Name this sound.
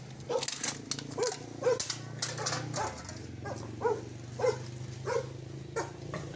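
dog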